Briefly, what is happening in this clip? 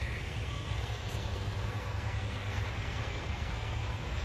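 A heavy engine running with a steady low rumble, with a few faint thin tones above it.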